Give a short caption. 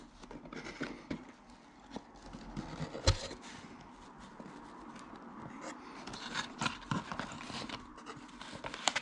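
Cardboard box being opened and handled, with the clear plastic sleeve around a crank-arm power meter crinkling; irregular rustles, scrapes and short taps.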